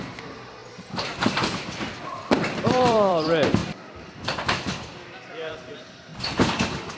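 Several irregular thuds of gymnasts bouncing on a trampoline bed and landing on a foam crash pad. About two and a half seconds in, a person gives a long shout that rises and then falls in pitch.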